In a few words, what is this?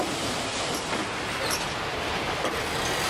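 train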